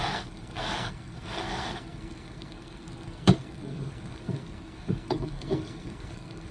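Small scrub brush scrubbing foamy cleaner into a carpet in three even strokes, then stopping. A sharp click about halfway through, followed by a few faint ticks and knocks.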